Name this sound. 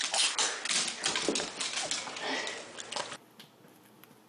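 dog claws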